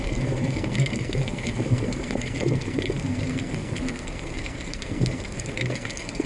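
Underwater ambience recorded through a camera housing: a steady low rumble with scattered crackling clicks.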